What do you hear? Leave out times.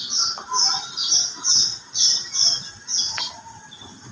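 Birds calling.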